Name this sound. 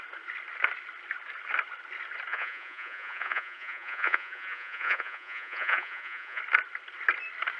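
kayak paddle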